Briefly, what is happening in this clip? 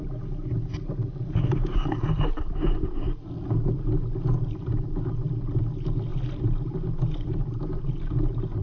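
Fishing kayak moving across calm water: a steady low rumble of water along the hull, with wind on the kayak-mounted camera's microphone.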